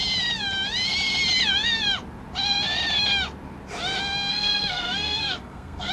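Eurasian eagle-owl giving drawn-out, high-pitched whining calls, four in a row with short gaps; the first call wavers in pitch near its end.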